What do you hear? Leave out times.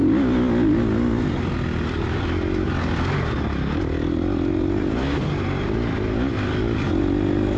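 Gas Gas EX250F dirt bike's 250 cc four-stroke single-cylinder engine under race throttle, revving up and easing off again and again.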